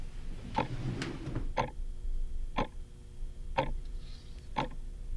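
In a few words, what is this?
clock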